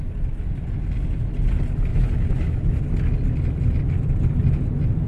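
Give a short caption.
Low, steady rumble of a car on the move, heard from inside the cabin.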